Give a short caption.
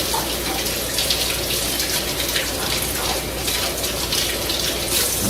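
Kitchen faucet running into the sink as jalapeño peppers are rinsed under it.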